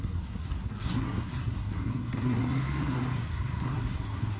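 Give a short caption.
ATV engine running steadily at low speed over rough forest ground, with scattered cracks and knocks from the machine working over the terrain.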